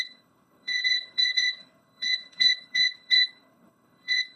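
Air fryer's control panel beeping: about ten short, high, single-pitch beeps at uneven intervals as its buttons are pressed to set the time and temperature.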